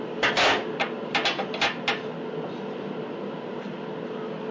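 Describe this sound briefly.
Clanks and knocks of a steel bracket, locking pliers and a welding ground clamp being handled on a diamond-plate steel table, over a steady hum.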